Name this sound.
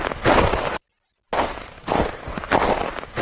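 scuffing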